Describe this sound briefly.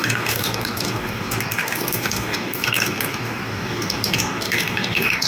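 Chicken gravy trickling and dripping through a plastic mesh strainer into a steel pot, faint, with scattered small splashes and light taps.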